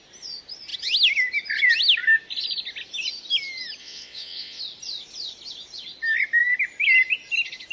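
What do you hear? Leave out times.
Small songbirds chirping and singing: quick short chirps and fast trills in clusters, with brief gaps between them.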